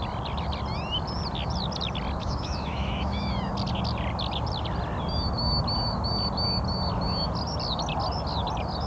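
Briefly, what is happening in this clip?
A dense chorus of many small birds chirping without a break, over a low steady hum.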